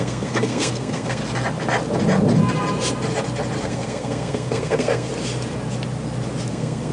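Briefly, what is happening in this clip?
Fine-tip marker pen writing on paper: faint, irregular short scratches of the pen strokes.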